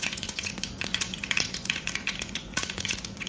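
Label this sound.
frying oil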